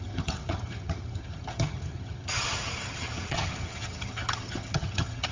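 Football being kicked and bounced on a tarmac court: three sharp thuds about a second and a half apart, the middle one the loudest, with lighter knocks between and a burst of hiss for about a second just before the loudest thud.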